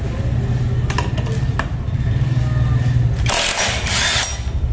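Cordless impact wrench hammering for about a second, about three and a half seconds in, breaking loose the 22 mm drive pulley nut on a Honda Click 125i scooter's CVT. A steady low hum runs under it.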